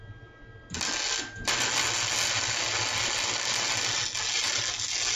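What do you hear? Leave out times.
Electric arc welding on steel.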